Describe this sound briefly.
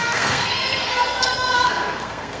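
Young players and spectators calling out and chattering in a school gym.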